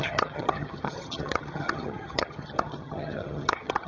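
Sharp, irregular knocks of paddleball play, a hard rubber ball struck by paddles and bouncing off wall and concrete, several a second, under people talking in the background.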